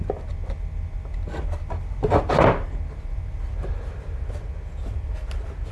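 Plywood drawer panel being fitted into the grooves of a dry-assembled drawer box: light wooden clicks and rubbing, with one louder knock and scrape about two and a half seconds in as it seats.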